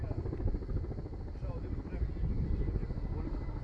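Firefighting helicopter, heard at a distance, its rotor beating steadily as it flies low over the sea to refill its slung water bucket.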